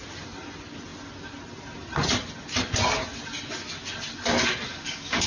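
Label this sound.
knocks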